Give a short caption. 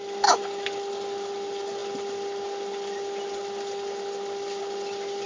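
Needlefish shallow-frying in a pan of oil, a steady sizzle under a constant humming tone.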